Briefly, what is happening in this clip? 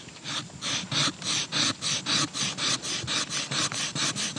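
Dry hibiscus wood being rubbed rapidly back and forth against wood to make fire by friction, the traditional Polynesian fire-plough method. A few light knocks come first.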